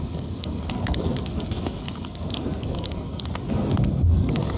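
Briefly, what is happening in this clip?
Water rushing and splashing along a Dart 16 catamaran's hulls at speed, with spray landing in many sharp ticks and a few heavy thumps as the boat hits the chop.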